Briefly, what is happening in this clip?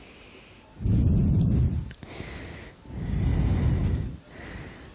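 Heavy breathing close to a microphone.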